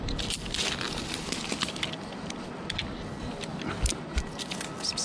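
Tree-climbing rope gear and pine branches handled during a rope ascent: irregular clicks, scrapes and crackles, with a couple of dull knocks a little after three and a half seconds in.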